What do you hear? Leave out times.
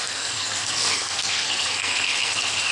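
Marinated chicken pieces sizzling as they shallow-fry slowly on low heat in a little oil in a nonstick pan.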